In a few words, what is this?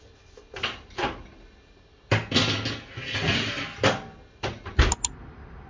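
baking paper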